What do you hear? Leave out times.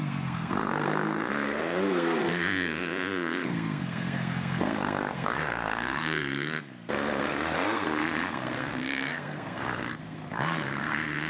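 Motocross dirt bike engine revving hard as it is ridden round a track, its pitch climbing and dropping again and again with throttle and gear changes. The sound breaks off abruptly a few times.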